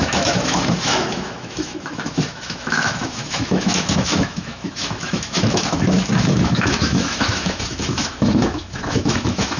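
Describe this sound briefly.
Border collie puppies whimpering and yipping, with many short clicks and scrapes from the puppies scrambling about on the pen floor.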